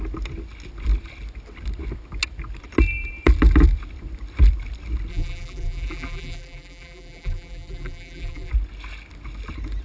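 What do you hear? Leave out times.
Ocean water sloshing and slapping against a kayak hull, heard as uneven low bumps through the kayak-mounted camera.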